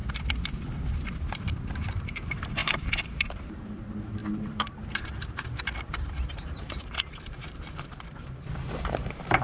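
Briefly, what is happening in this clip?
Electrical cables and plastic connectors rattling, clicking and scraping as they are handled inside an e-bike's down-tube battery compartment, in scattered clusters of small clicks.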